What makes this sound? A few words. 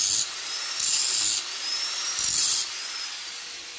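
angle grinder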